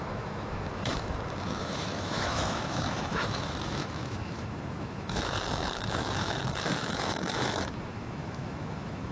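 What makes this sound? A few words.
plastic bag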